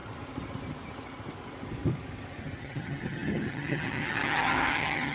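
Wind buffeting the microphone and road noise while riding on a motorbike along a highway. A louder rush of noise swells and fades about four and a half seconds in.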